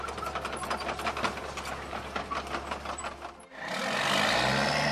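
Remote-control Caterpillar toy bulldozer driving: its small electric motor and gearing hum steadily under a rapid, even clicking from the tracks. The clicking cuts off a little over three and a half seconds in, and a louder, rougher noise follows.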